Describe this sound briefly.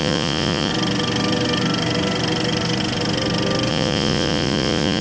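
A steady droning hum with hiss, unchanging throughout, with no blast or other sudden sound.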